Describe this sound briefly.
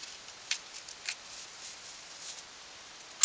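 Light clicks and knocks of small household objects being handled and set down while tidying up.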